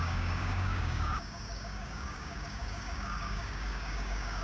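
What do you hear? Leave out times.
Forest ambience: birds calling over and over in short notes, over a steady high insect buzz.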